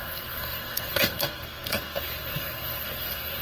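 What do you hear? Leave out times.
Piano-key transport buttons on a Quasar GX3636 boombox's cassette deck clicking as they are pressed.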